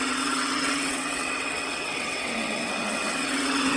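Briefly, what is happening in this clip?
Handheld cordless UV dust-mite vacuum cleaner switching on.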